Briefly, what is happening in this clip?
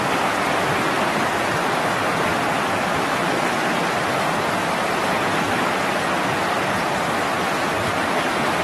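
Wide river rushing over shallow rapids: a steady, even rush of water with no change in level.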